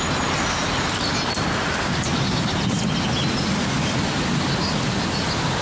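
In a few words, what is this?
garden ambience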